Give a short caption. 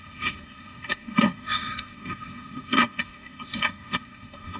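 Scattered metal clicks and clinks from hands fitting the oil cup and clamps of a Massey Ferguson 1035 DI tractor's oil-bath air cleaner.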